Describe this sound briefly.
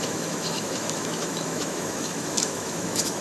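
Fingers mixing rice and curry on a plate: soft, scattered small clicks and squishes.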